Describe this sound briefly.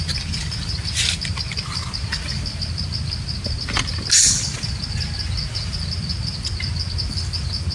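Steady high-pitched insect chorus, a rapid pulsing trill, over a low rumble, broken by a few sharp clicks.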